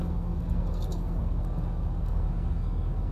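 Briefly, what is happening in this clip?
Diesel pickup truck engine idling steadily, with trailer safety chains clicking and clinking now and then as they are crossed and hooked up at the hitch.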